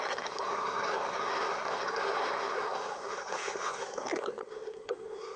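Steady rushing of shallow water over a sand flat right at the microphone, then a few sharp knocks about four seconds in as the camera is handled and dipped underwater, after which the sound turns muffled and quiet.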